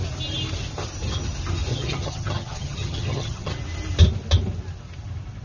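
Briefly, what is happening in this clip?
Chopped vegetables sizzling in an iron wok while a steel ladle stirs and scrapes through them with short clicks.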